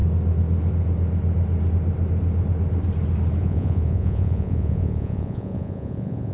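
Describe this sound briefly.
Scania L94UB bus's rear-mounted five-cylinder diesel engine, heard from inside the passenger cabin as the bus pulls away.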